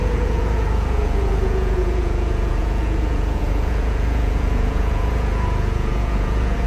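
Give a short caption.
Four-side sewing machine line and Richpeace high-speed quilting machine running: a steady low machine rumble with a constant motor hum.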